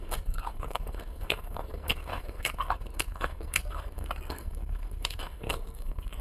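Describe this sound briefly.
A person eating rice and curry close to the microphone: wet chewing and biting with many irregular sharp mouth clicks and lip smacks, over a steady low hum.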